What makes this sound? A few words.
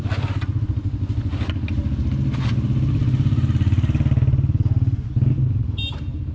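motorcycle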